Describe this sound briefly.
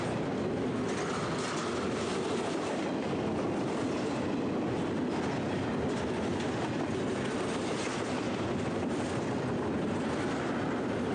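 Double-stack intermodal well cars rolling past at close range: a steady, loud rumble with steel wheels clacking over the rail joints. One sharper knock comes late on.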